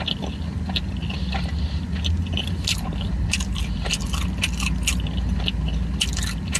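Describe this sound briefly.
Close-miked chewing of a hot dog in a soft bun with mayonnaise: a scattered run of small wet mouth clicks and smacks.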